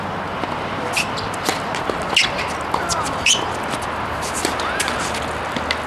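Tennis rally on a hard court: a string of sharp pops from racket strings striking the ball and the ball bouncing, about half a dozen spread over a few seconds. The loudest come about two and three seconds in, over steady outdoor background noise.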